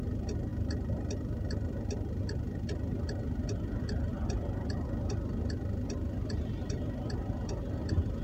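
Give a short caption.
A car's turn-signal indicator ticking steadily inside the cabin, over the low rumble of the car's engine as it idles and creeps in slow traffic.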